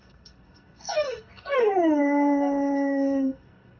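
Unneutered male Samoyed howling: a short falling yelp about a second in, then one long howl that slides down in pitch, holds steady and breaks off suddenly. He is calling to a female in heat who has been shut away from him.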